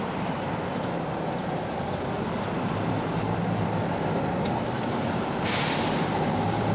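Street traffic noise: vehicles passing and a steady engine hum. A sudden, louder hiss sets in about five and a half seconds in.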